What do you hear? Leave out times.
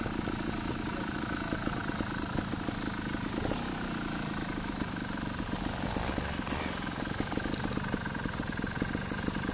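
Trials motorcycle engine running.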